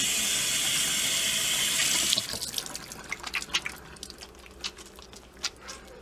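Kitchen faucet running into a stainless steel sink, shut off abruptly about two seconds in. Then wet hands rub a bar of homemade soap together, making soft, irregular wet clicks and squelches.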